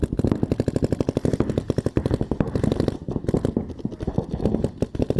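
Paintball markers firing rapidly, many shots a second overlapping into a continuous rattle of sharp pops.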